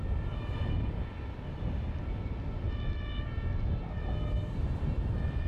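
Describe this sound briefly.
Several two-tone emergency-vehicle sirens sounding at once, their alternating notes overlapping out of step, over a heavy low rumble.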